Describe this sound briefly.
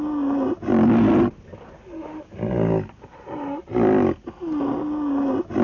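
An animal calling in a steady series.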